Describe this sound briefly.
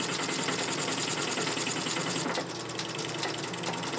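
Metal lathe taking a hand-fed interrupted cut: the cutting tool strikes the workpiece in a rapid, even clatter over the steady hum of the spindle.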